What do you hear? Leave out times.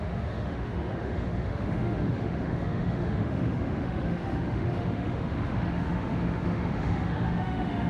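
SEPTA Market-Frankford Line subway train pulling into a station, its rumble growing louder as it approaches.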